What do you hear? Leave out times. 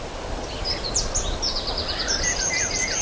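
Outdoor ambience: small birds chirping in short bouts over a steady low rumble.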